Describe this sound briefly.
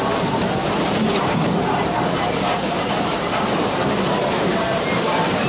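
Casino floor ambience: a steady din of many people talking at once, mixed with slot-machine clatter and scattered short clicks.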